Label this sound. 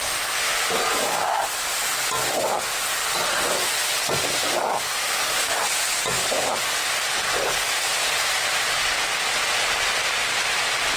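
frying vegetables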